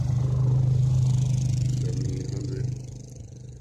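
A nearby motor vehicle's engine running with a steady low drone, loudest about a second in, then dropping away about three seconds in.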